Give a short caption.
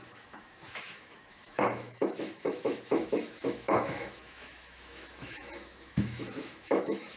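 Wooden rolling pin rolling out thin rounds of unleavened börek dough on a floured countertop.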